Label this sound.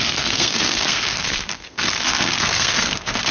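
plastic bag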